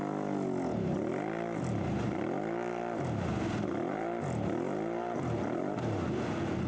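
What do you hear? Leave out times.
Lifted mud ATV's engine running at high revs while its tyres churn through deep mud, the machine bogged in the hole.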